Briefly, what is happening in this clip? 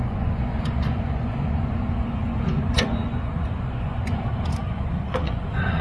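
Light, irregular clicks and ticks of a saw chain's metal links being handled and seated as the chain is fitted onto a chainsaw bar, over a low background rumble.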